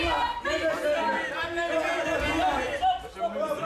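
Many overlapping voices of ringside spectators and corner people shouting and chattering during the bout.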